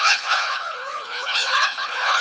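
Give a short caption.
A large flock of geese honking as it flies overhead, with many calls overlapping.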